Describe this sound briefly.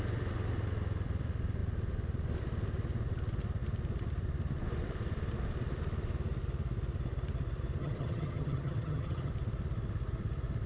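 Honda Rebel 500's parallel-twin engine running steadily as the motorcycle rolls slowly downhill, with a steady rush of wind and road noise.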